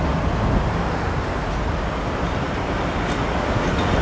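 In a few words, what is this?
traffic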